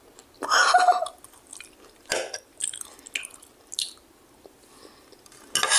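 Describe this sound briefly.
Metal spoon and fork scraping and clinking against a plate as food is scooped up.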